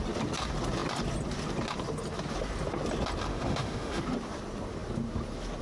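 Jeep Wrangler Unlimited Rubicon crawling over a rough, rocky trail section: irregular clunks and knocks from the suspension and body jolting over the rocks, about seven sharp ones, over a low engine rumble.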